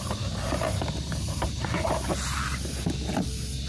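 Cardboard toy box being handled and opened, with scattered light clicks, scrapes and rustles as a plastic toy police car is slid out of it, over a steady low hum and faint hiss.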